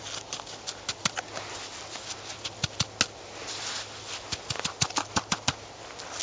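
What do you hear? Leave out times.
Footsteps in deep snow: boots crunching and pushing through powder.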